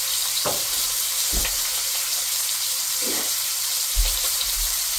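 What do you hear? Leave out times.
Steak frying in butter in a pan on the stove, a steady sizzle throughout. A few dull low knocks break in.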